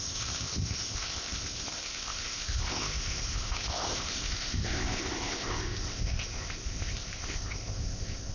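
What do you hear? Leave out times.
Water from a hose spraying onto an elephant: a steady hiss of spray with splashing.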